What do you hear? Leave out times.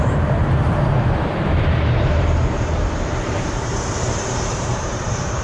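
Steady rumble of road traffic on a highway bridge overhead.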